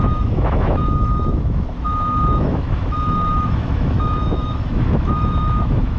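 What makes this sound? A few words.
backup alarm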